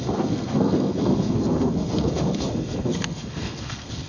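Footsteps and rustling through grass and fallen dry leaves close to the microphone, an uneven shuffling that runs throughout.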